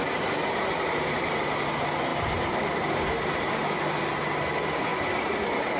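Scale RC trucks' sound modules running simulated diesel engines at idle, a steady rumble with a faint constant whine above it.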